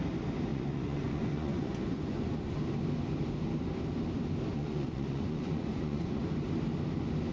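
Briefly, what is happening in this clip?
Cabin noise of a Boeing 737-300 taxiing, heard from inside: the engines running at idle as a steady low drone with a few held low tones.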